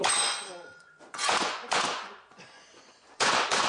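Pistol-caliber carbine firing at steel targets: about five sharp strikes with metallic clangs, the first leaving a high ring for about a second. The gun itself is pretty quiet next to the steel.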